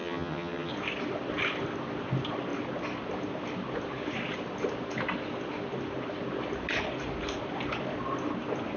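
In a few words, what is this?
computer mouse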